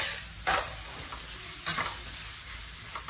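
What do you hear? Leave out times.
Metal spatula stir-frying sliced lemongrass in a wok.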